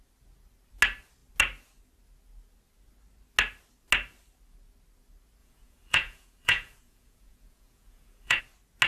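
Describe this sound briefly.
Tok sen massage: a wooden mallet (khon) striking a wooden peg (lim) held against the body, giving sharp wooden clacks.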